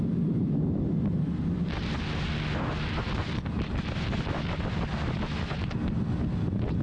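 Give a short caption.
Wind buffeting the microphone of a scooter riding at speed, with a steady engine hum underneath.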